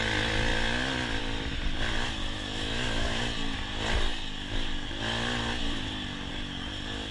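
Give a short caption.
Honda CRF250F's single-cylinder four-stroke engine revving up and down as the dirt bike is ridden hard over a race trail, its pitch rising and falling again and again.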